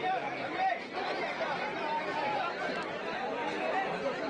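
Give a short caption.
Dense crowd chatter: many voices talking at once close around, a continuous babble with no single speaker standing out.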